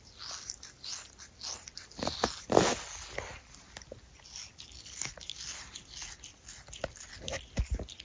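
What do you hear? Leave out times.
Sphynx cat grooming itself: soft licking and nibbling at its skin and toes, a string of small wet clicks.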